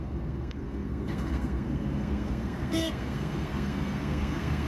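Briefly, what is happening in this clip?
Steady engine and road rumble inside a moving Maruti Suzuki Eeco van at highway speed, with two short horn toots.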